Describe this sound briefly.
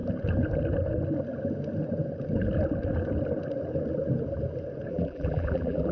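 Muffled underwater rumble recorded below the surface.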